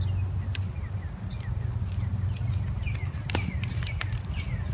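Small birds chirping in short, repeated falling notes over a low steady rumble, with the soft hoofbeats of a horse trotting on sand and a few sharp clicks.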